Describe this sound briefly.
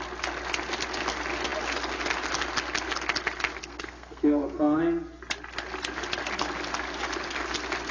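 A crowd applauding with a dense patter of claps.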